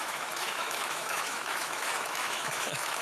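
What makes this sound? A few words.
applause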